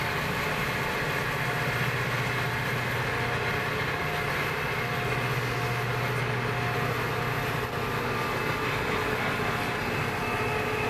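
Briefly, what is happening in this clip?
Florida East Coast freight locomotives' diesel engines running steadily while rolling alongside, heard from inside a moving car pacing them, with the car's road and wind noise mixed in.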